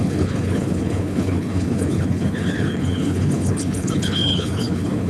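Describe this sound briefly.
Steady low outdoor background rumble.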